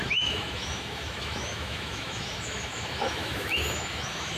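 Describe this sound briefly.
Small birds chirping outdoors.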